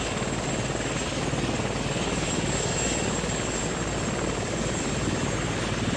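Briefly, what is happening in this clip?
Steady droning flight noise of an aircraft.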